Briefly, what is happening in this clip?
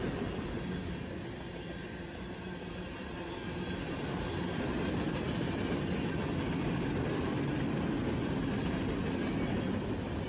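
Freight cars of a Norfolk Southern train rolling past at speed: a continuous rumble and clatter of steel wheels on rail, swelling and easing as the cars go by.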